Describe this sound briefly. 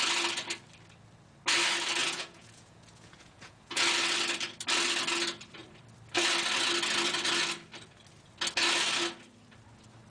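Hand chain hoist being worked hand over hand, its chain clattering through the hoist in five loud rattling runs separated by short pauses.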